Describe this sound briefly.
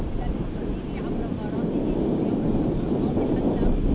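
Outdoor live-camera ambience.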